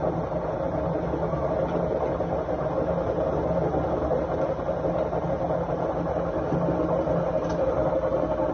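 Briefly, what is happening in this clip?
Samsung ecobubble front-loading washing machine running steadily and loudly, its drum turning on worn-out drum bearings.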